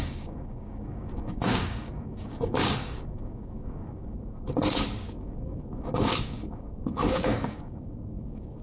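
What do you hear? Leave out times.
Kitchen knife cutting through a firm yellow fruit and knocking down onto a wooden chopping board.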